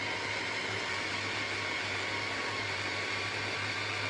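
SilverCrest electric mini chopper running steadily, its blade whirring through fresh tomatoes to blend them to a purée.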